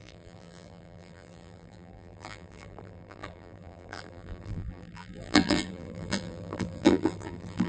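Metallic clinks and knocks as a twin-exit exhaust back box with polished tailpipes is handled, for a Mk3 Golf VR6. The knocks are sparse at first and come loudest and closest together in the last third, over a steady low hum.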